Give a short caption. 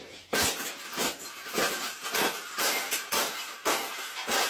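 A round wire bird cage being stomped and crushed underfoot.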